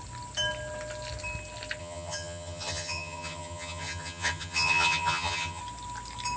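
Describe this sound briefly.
Siberian Husky chewing raw chicken bones: scattered sharp crunches between quieter wet chewing.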